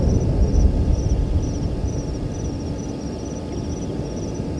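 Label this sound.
insect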